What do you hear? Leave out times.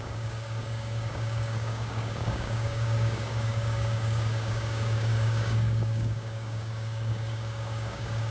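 Suzuki 150 hp four-stroke outboard motor running steadily at speed under the load of towing a banana boat, with water rushing in the wake and wind on the microphone.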